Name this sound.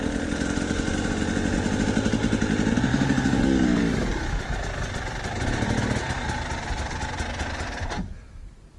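dirt bike engine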